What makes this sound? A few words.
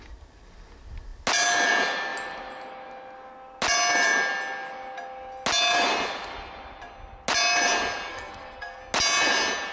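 pistol and steel target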